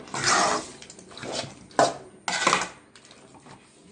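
A metal spoon stirring chunks of masala-coated chicken around a kadai in a few separate scraping strokes, with a sharp clink against the pan about two seconds in.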